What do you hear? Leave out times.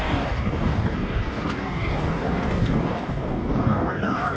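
Suzuki SUV driven hard on dirt: engine and tyre noise.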